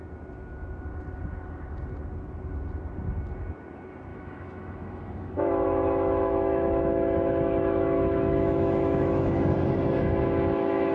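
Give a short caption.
A BNSF GE ET44C4 diesel locomotive approaches, its engine and rumble growing louder.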